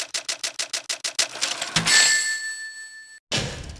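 A rapid run of ticks, about eight a second, fading away, then a single bright ding that rings out and dies over about a second and a half. A burst of noise starts near the end.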